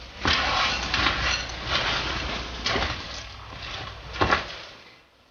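Spatula scraping and stirring through thick cheesecake filling in a glass bowl, folding in crushed peppermint candies, with a few sharp taps of the spatula against the bowl. The stirring stops about five seconds in.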